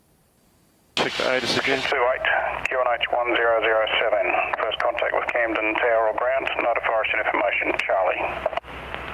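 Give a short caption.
Voice transmission over the aircraft's VHF radio, heard through the intercom audio feed.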